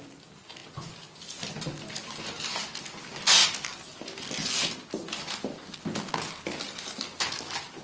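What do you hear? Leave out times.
Paper slips rustling and small knocks and footsteps of people moving around a table as ballots are written and collected, with a few dull thumps.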